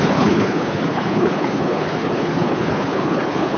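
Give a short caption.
Canister gas camp stove burner running with a steady rushing hiss while water heats in a small metal pot.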